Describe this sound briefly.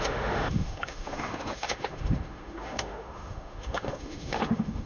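Scattered light clicks and rattles from a sewer inspection camera reel and its frame being moved over pavement.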